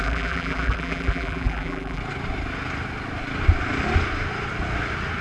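Dirt bike ridden along a rough dirt trail, heard from an onboard camera: a steady mix of engine and wind noise, with a few dull thumps as the bike hits bumps.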